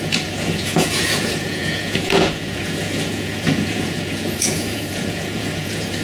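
Small hand tools and wires being handled on a workbench mat around a model locomotive chassis: a few light clicks and taps, with one sharp click a little over two seconds in.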